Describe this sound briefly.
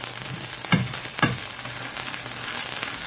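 Folded egg omelette frying in a pan with a soft, steady sizzle.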